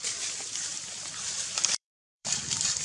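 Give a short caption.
Dry leaf litter crackling and rustling under moving monkeys, in scattered sharp clicks.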